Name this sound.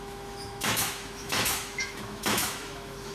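knocks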